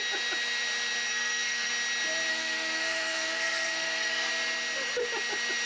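Built-in electric air compressor of a SeatZac self-inflating chair running steadily with a high whine, blowing air into the chair as it inflates.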